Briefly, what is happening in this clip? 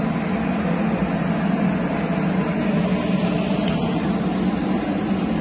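Steady, low droning hum, machine-like, holding unchanged.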